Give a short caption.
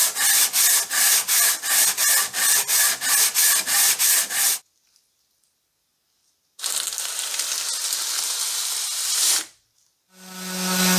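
Hand sanding a steel cleaver blade with a sanding block.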